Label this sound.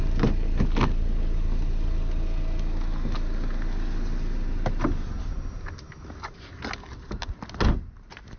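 car engine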